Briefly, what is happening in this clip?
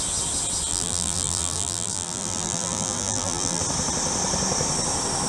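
CH-47 Chinook tandem-rotor helicopter running on the airfield for takeoff.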